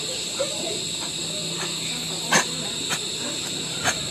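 Steady high chirring of night insects such as crickets, with a few sharp clicks, the loudest about two and a half seconds in and again near the end.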